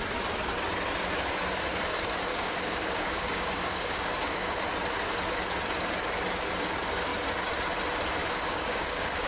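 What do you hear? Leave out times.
Bizon Z056 combine harvester running under load, its six-cylinder diesel engine and threshing machinery making a steady mechanical noise while it cuts grain.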